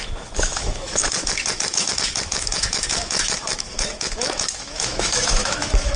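Airsoft rifles firing in quick runs of sharp clicking shots, many a second, broken by short pauses, with a low thump near the end.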